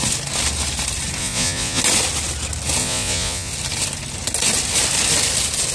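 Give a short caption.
Metallic foil and clear cellophane gift wrap crinkling as a present is unwrapped by hand. A few sharp snaps of the wrapping stand out over the steady rustle.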